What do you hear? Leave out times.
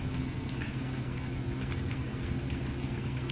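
Cat eating thawed raw rabbit nuggets from a paper plate: many small wet clicks and smacks of chewing and licking, over a steady low hum.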